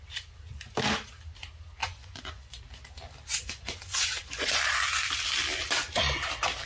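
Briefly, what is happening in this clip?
Pokémon card packaging being opened and handled.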